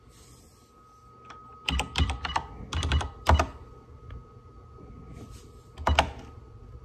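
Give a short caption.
Typing on a Wyse computer-terminal keyboard: three short bursts of key clacks, each ending in a single louder keystroke.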